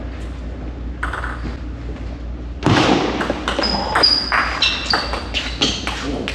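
Table tennis rally: after a quiet start, a sharp hit about two and a half seconds in opens a quick run of clicking ball strikes off the rackets and table. A few short high squeaks, from shoes on the court floor, come among the hits.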